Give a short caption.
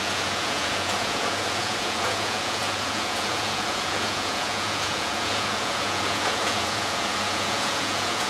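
Heavy rain pouring steadily.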